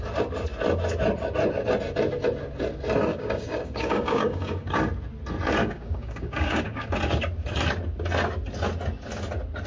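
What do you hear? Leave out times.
Knife cutting through a thin cork sheet along the edge of a wooden board, in irregular short scraping strokes, with rubbing as the cork offcut is pulled away.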